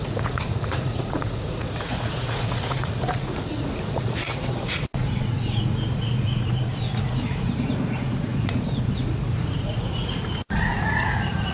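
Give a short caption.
Chickens clucking, with a steady high buzz in the background.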